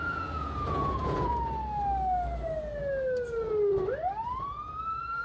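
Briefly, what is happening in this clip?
Fire truck siren heard from inside the cab, sounding a repeating wail.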